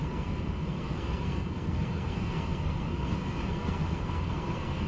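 Steady low drone of a Renault Magnum truck's diesel engine and tyres, heard from inside the cab while cruising on a motorway. A short hiss comes at the very start.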